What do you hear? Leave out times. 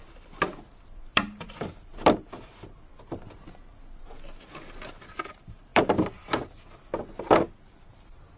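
Hollow knocks and clacks of green bamboo poles and split bamboo halves being set down and knocking against each other, at irregular intervals.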